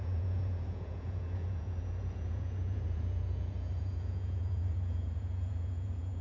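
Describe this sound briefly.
Train running at a station: a loud low engine drone with whining tones that rise and bend in pitch.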